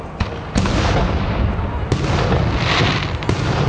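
Aerial firework shells bursting overhead: several sharp bangs, the loudest about a second in, over a continuous low rumble of booms, with a spell of crackling hiss near the end.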